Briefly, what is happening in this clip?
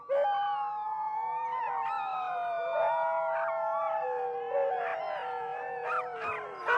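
A chorus of howling canines.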